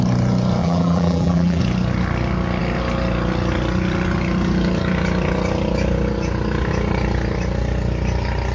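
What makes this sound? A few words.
engine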